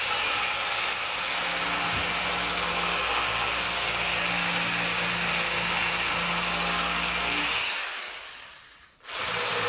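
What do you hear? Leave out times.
Cordless reciprocating saw with a long, flexible flush-cut blade running steadily, trimming protruding spindle and leg tenon ends flush with a hardwood chair seat.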